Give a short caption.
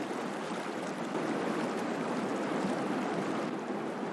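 Rushing mountain stream, white water pouring over and between boulders in a steady wash of noise. It starts faint and growing.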